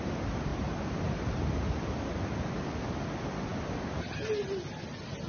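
A steady rushing noise of floodwater, as recorded on a phone. About two-thirds of the way through, the sound changes abruptly, and a brief wavering tone follows.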